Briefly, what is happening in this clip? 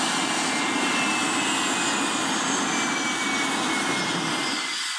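Business jet's rear-mounted turbofan engines running at idle with a steady high whine.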